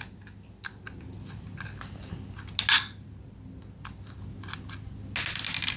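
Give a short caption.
Small metal clicks and rattles as a screwdriver works the screws out of a laptop hard drive's metal caddy.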